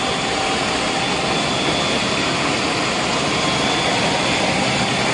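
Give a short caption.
CNC rotary table surface grinder running, its grinding wheel working a ring of scissor blades on the turning table under a flood of coolant. A steady mix of grinding hiss, splashing coolant and machine hum, with a faint high whine.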